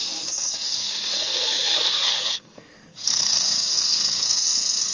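A man imitating a cicada's call with his mouth: a steady, high hissing buzz. It breaks off sharply for about half a second some two and a half seconds in, then starts again.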